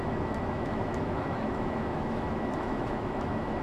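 Interior of a bus driving along a road: a steady rumble of engine and tyres, with a faint steady high whine.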